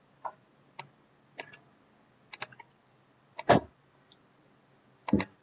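Computer mouse clicking: scattered single clicks, then quick double clicks about halfway through and again near the end.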